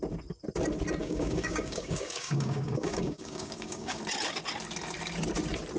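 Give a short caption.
Kitchen tap running into a stainless-steel bowl of sliced kamias in a steel sink, with a steady rushing splash.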